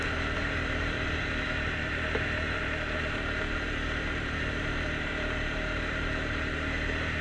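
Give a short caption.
Engine of an off-road vehicle running at a steady, even speed, with a constant rush of road and wind noise over it.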